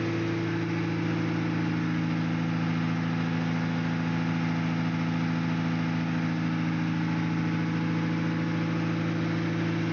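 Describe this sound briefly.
Tugboat engine-room diesel machinery, including a diesel generator set, running steadily: a loud, constant drone with a low hum that shifts slightly in pitch a couple of times.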